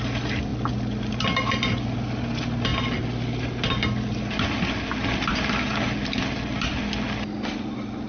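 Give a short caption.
Wooden chopsticks stirring instant noodles in a nonstick saucepan on an electric stovetop.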